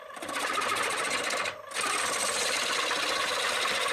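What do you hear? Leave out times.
A wood lathe spins a redwood vase blank while a turning tool cuts it: a rasping hiss of shavings tearing off over a steady motor hum. The cut breaks off again and again for a moment as the tool lifts.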